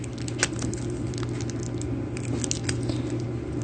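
Small clear plastic bag crinkling in scattered brief crackles as fingers pick at its taped seal, which will not peel open. A low steady hum runs underneath.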